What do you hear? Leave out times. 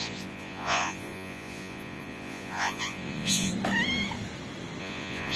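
Hungry stray domestic cats meowing to be fed.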